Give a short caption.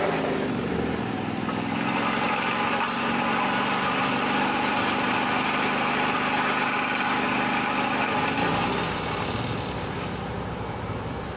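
Chapman ATV flail mower running through brambles and undergrowth, towed by a quad bike: a steady engine drone mixed with the rush of the spinning flails.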